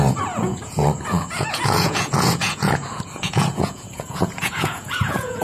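A litter of pug puppies whimpering and yipping in many short, overlapping high calls, some of them sliding whines, with sharp clicks mixed in.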